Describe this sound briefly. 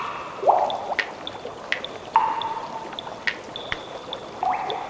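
Shallow stream trickling and gurgling over a steady low rush, with frequent bright plinks and drips of water, the louder ones sliding down in pitch.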